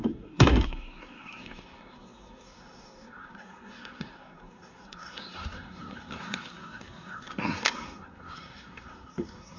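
Geese honking repeatedly and faintly from about two and a half seconds in, with small birds chirping. A single sharp knock about half a second in is the loudest sound, and a second knock comes near the end.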